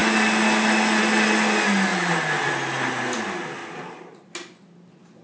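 Countertop jug blender running steadily while mixing a shake of cottage cheese, apple and water, then switched off about two seconds in, its motor note falling as it spins down and dies away by about four seconds. A single click follows soon after it stops.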